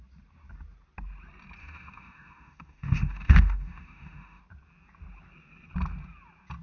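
Rumbling and knocks of handling noise on a camera mounted on a pit bike as the parked bike is moved about, with the loudest knock about three and a half seconds in and more bumps near the end.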